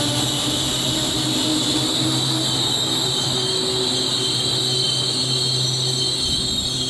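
Taiwan Railways EMU800-series electric train running past at close range: steady loud rolling noise with a strong high hiss and low motor hum, dropping off sharply near the end.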